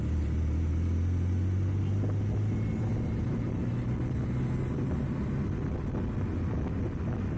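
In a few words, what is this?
truck engine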